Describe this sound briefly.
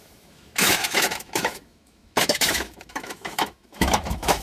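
Metal tools and cookware clattering and knocking as a nail gun and other scrap are set down into a tub holding a steel pot and colander: several rattling clatters.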